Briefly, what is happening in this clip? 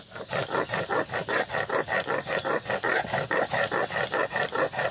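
Coriander seeds being ground on a sil-batta, a stone roller worked back and forth over a flat stone slab.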